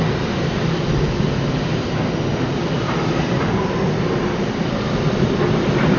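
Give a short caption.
Covered hopper cars of a CN grain train rolling across a steel trestle bridge: a steady, loud rumble of wheels and cars on the bridge, with a faint high squeal at times.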